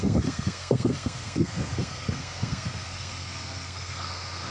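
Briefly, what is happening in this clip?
Small clip-on electric cab fan running with a steady hum and whirr.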